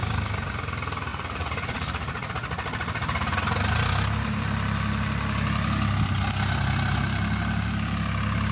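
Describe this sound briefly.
Swaraj 855 tractor's three-cylinder diesel engine running steadily under load as it pulls a rotary tiller through the soil.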